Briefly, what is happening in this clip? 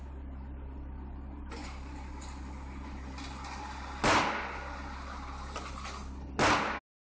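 Indoor range ventilation humming steadily while the electric target carrier runs, bringing the paper target back up the lane.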